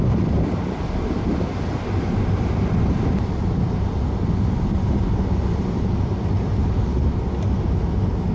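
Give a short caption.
Several Liugong single-drum road rollers driving together, their diesel engines making a steady low drone, with wind buffeting the microphone.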